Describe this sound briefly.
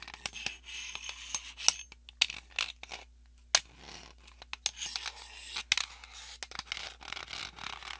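Two Springfield Armory 1911 pistols handled together.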